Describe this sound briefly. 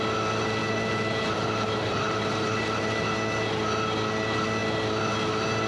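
Tractor engine and Claas Disco disc mower-conditioner winding up.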